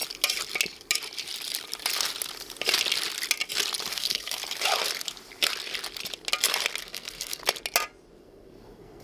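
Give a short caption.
Metal spatula stirring clams, mussels and corn around a steel wok: shells clattering and the spatula scraping the pan in repeated uneven strokes.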